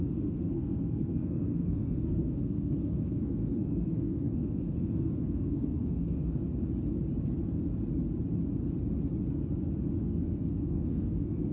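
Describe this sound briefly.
Steady low rumble of a Boeing 737-800's CFM56-7B turbofan engines and rushing air, heard inside the passenger cabin during the climb after takeoff.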